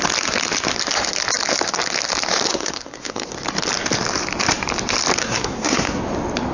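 Plastic wrapper of a Magnum ice cream bar crinkling and tearing as it is opened by hand, in two bouts with a short pause about two and a half seconds in, then quieter near the end.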